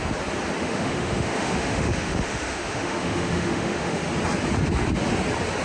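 Wind buffeting the microphone over a steady rush of waves on the shore, with a few brief louder gusts about one and a half and four and a half seconds in.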